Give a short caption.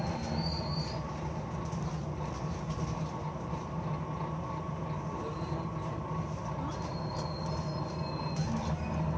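Interior of a Volvo B9TL double-decker bus under way: its Volvo D9B diesel and ZF Ecolife automatic gearbox make a steady low drone, mixed with road and body noise.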